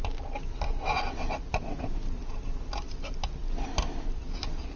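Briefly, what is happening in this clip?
Gloved hands handling a plastic model car body while laying down thin masking tape and trimming it with a hobby knife: scattered small clicks, scratches and rustles as the tape is pressed down and cut.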